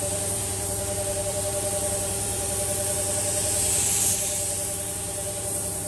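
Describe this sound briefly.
Paint spray gun hissing as it sprays blue colour coat, the hiss swelling and easing a few times as passes are made, over a steady machine hum.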